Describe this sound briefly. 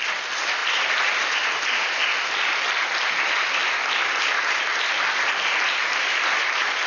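Audience applauding.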